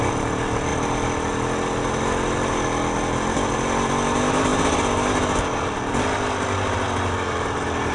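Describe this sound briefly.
An engine running steadily.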